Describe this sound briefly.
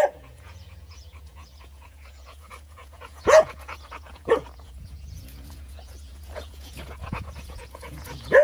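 Dogs barking.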